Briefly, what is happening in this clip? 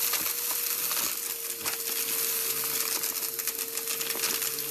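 Bissell PowerForce upright vacuum running with a steady motor whine while its brushroll sucks up a pile of dry debris, lint, dried leaves and seeds, crackling and rattling through the nozzle.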